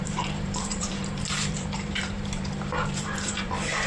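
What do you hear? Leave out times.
Siberian husky puppy licking and chewing juicy watermelon flesh from the rind: irregular short, wet smacks and clicks.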